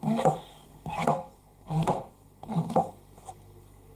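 Kitchen knife slicing button mushrooms on a plastic chopping board. Four slow, even strokes, each ending in a sharp knock of the blade on the board, a little under a second apart.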